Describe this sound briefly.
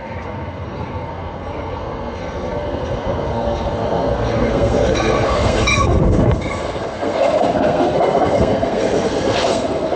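Diesel-hauled NJ Transit commuter train of Comet coaches pulling into the station.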